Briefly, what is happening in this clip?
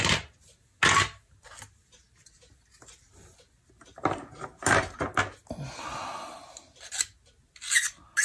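Plastic model kit parts being handled and fitted together on a cutting mat: irregular sharp clicks and taps of hard plastic with short scraping rustles, quiet in between.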